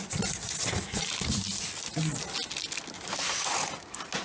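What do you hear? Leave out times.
Plastic wrapping and packing material around a boxed keyboard crinkling and rustling, with tearing, during unpacking.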